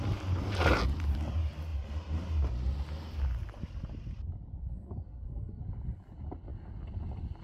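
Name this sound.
car engine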